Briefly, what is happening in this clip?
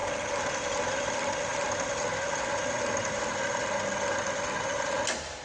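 Follow FTV3 turret milling machine running with its gearbox engaged: a steady mechanical whine made of several held pitches.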